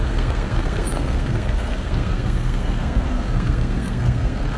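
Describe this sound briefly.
Steady low rumble of a large vehicle engine idling.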